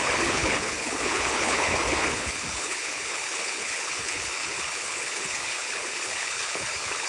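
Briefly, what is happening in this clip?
Shallow stream running over stones and small riffles, a steady babble of water.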